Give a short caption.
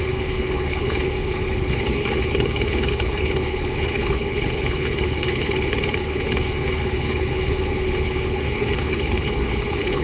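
Four-cylinder Lycoming engine and propeller of a 1974 Cessna 172 droning steadily in flight, heard from inside the cabin.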